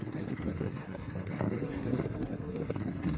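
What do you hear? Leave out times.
Wind buffeting the microphone over the rumble of bicycle tyres on a sandy dirt track, with a few sharp knocks as the bike jolts over bumps.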